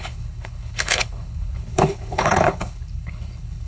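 A chipped lens-adapter ring being handled and twisted off a Canon camera's bayonet lens mount: light clicks about a second in, then a sharp click about two seconds in followed by a quick rattle of clicks. A low hum runs underneath.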